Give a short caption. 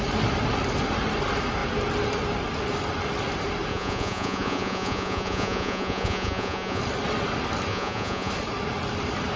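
Steady factory-floor noise from an automatic rebar cage welding machine at work, with a worker arc-welding the steel cage: an even, continuous noisy drone with a faint steady hum underneath.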